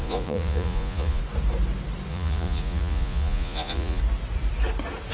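A few faint, scattered clicks and taps of a screwdriver and fingers working on a plastic float switch housing, over a low rumble.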